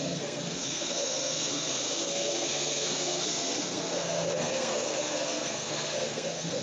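A go-kart's 212cc single-cylinder engine running steadily as the kart is driven, its pitch shifting a little and loudest about four and a half seconds in.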